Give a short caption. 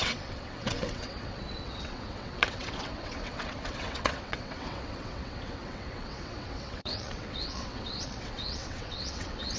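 Machete working thin bamboo strips: the blade scrapes along and splits the strips, with scattered sharp clicks and taps of steel on bamboo. Birds chirp in quick repeated runs in the background over a steady high-pitched drone.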